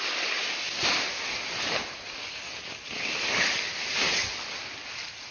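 Large nylon leaf bag being handled and tipped out: the fabric rustles and dry leaves slide and spill out in a series of swishing rushes.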